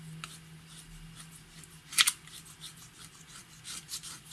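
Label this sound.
slime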